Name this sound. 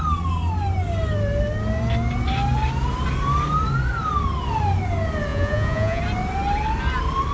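siren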